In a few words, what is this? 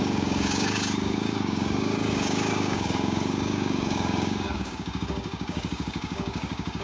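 motorcycle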